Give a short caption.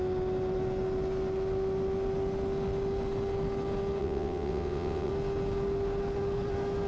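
Kawasaki ZX-25R's 249 cc inline-four engine through an SC-Project titanium exhaust, pulling under throttle.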